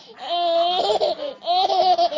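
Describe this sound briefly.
A toddler laughing hard in about four long, high-pitched bouts of belly laughter with short breaths between them.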